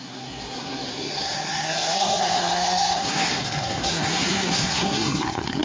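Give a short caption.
Rally car on a gravel stage, its engine note climbing in pitch as it approaches and grows louder.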